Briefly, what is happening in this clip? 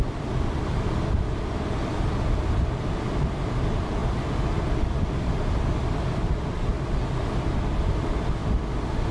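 Wind buffeting the microphone: a steady, low rumbling noise that rises and falls slightly in small gusts.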